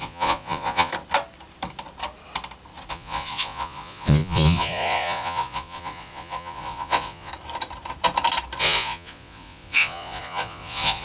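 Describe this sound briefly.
Irregular metallic clicks and clinks of large pliers on small nuts and the sheet-metal bracket of an LCD monitor's video driver board, as the nuts are worked loose and the board is handled.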